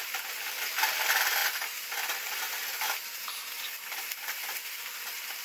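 Ground beef frying in a nonstick pot while a silicone spatula stirs it: a steady sizzle with irregular scraping and light taps of the spatula against the pot.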